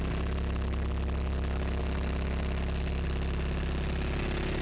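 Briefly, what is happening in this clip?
Boat engine running steadily: a deep, even drone that holds throughout.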